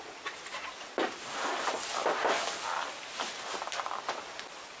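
A sharp knock about a second in as a plastic Carrera lap timer unit is set down on a hardboard sheet, then another knock, shuffling and a few light clicks and steps.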